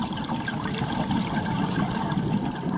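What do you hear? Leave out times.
Scuba diver breathing through a regulator underwater.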